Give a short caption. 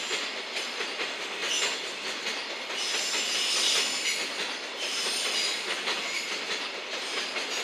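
Container flat wagons of a slow-moving freight train rolling past, wheels clacking over rail joints and points, with high-pitched wheel squeal coming and going on the curve.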